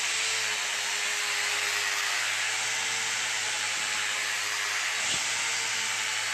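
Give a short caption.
Electric angle grinder running steadily with a 50-grit dry resin diamond polishing pad, grinding a marble floor dry as the first, coarsest step of polishing. A continuous motor whine that wavers slightly in pitch as the pad is pressed and moved, over the hiss of the pad on the stone.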